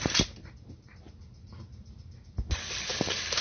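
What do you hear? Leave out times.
Battery-powered Thomas & Friends toy engines whirring as they push head-on against each other on plastic track, a steady high motor-and-gear noise. Later come clicks and rattles of plastic toys being handled.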